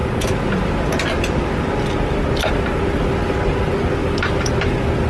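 Plastic electrical plug connectors and wiring being handled and pulled apart: a few scattered small clicks and ticks, the sharpest about two and a half seconds in, over a steady low hum.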